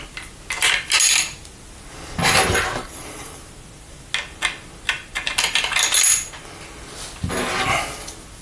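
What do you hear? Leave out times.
Crossbow bolts being pushed into the Adderini crossbow's magazine, a little tight because it is new: a run of irregular sharp clicks and clacks with a few short scraping slides.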